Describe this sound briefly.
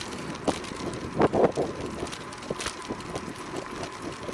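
Riding a bicycle along a street: steady wind noise on the microphone and road noise.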